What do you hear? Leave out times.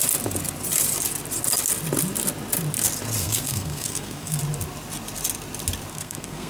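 Thin bamboo strips (about 3 mm wide and 0.3 mm thick) clicking, rustling and scraping against one another as they are slid and tucked into a woven bamboo base by hand. Irregular small clicks throughout.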